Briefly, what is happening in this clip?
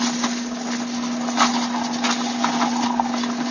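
Tap water running into a stainless steel colander of spinach while hands rinse and handle the leaves, a steady splashing with small crackling rustles of wet leaves. A faint steady low hum sits underneath.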